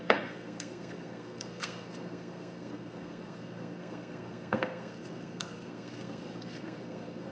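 Sharp clicks and taps of small feet being handled and pressed onto the corners of a wooden cutting board: two loud clicks at the start, a few lighter ones, and another pair about four and a half seconds in, over a steady low hum.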